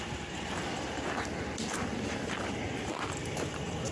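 Footsteps on a gravel road, with a few sharp clicks along the way.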